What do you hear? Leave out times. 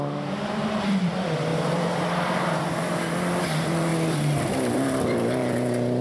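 Rally car engines at full effort on a gravel stage, revving up and dropping back again and again through gear changes and corners, with gravel and stones spraying from the tyres.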